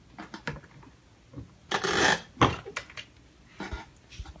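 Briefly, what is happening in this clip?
Scattered small clicks and clacks of a turret reloading press being worked to seat a primer in a .357 Magnum case.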